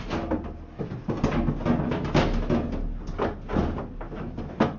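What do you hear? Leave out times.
Irregular knocks, clunks and rattles of hands and tools working a control-panel box onto a genset mount, several sharp hits standing out.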